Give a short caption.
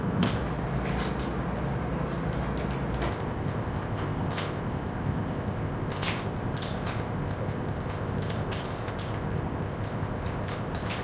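A child eating at a table: irregular small clicks and crackles from handling food, over a steady low room hum.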